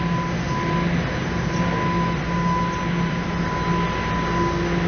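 Steady mechanical rumble and hum of a subway station, with a steady high whine over a low hum that comes and goes.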